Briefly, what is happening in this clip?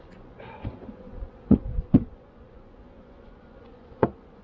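Honeybees buzzing around an opened hive.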